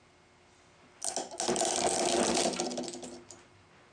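A pair of 3D-printed plastic bevel gears being driven to failure under rising torque, the teeth stripping and shattering in a burst of rapid cracking and clattering. It starts about a second in and dies away over about two seconds, with one last click near the end.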